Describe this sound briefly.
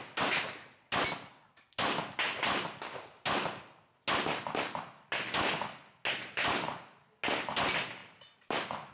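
Pistol fired rapidly in strings of shots, often in quick pairs, dozens of shots in all.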